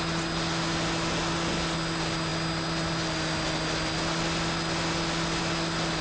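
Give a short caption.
Onboard sound of a Skywalker X5 model flying wing in flight: its electric motor and propeller give a steady hum over wind rush.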